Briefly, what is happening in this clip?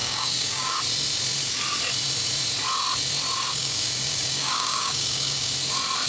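Belt grinder running steadily: a low motor hum under the even hiss of the abrasive belt, with a forged steel knife blade being pressed against it off and on to rough-grind it.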